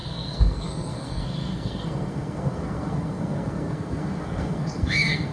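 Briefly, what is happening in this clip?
Songbirds singing.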